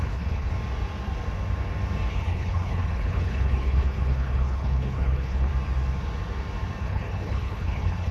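Spray booth's ventilation fans running: a steady low rumble with a few faint steady tones above it.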